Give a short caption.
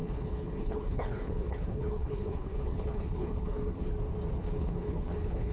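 Cabin noise of an Airbus A340-600 taxiing: a steady low rumble with a constant hum.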